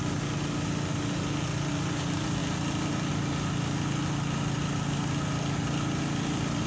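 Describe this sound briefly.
Heavy engine idling with a deep, even hum that holds steady throughout, while fresh water is pumped from a tanker truck into a ship.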